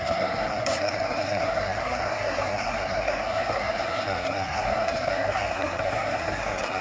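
WAP-4 electric locomotive approaching slowly at the head of a passenger train: a steady running hum and rumble from the locomotive and its wheels on the rails.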